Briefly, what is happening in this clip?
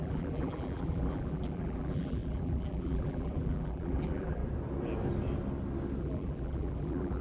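Steady harbour-side wind noise with a low motor drone beneath it.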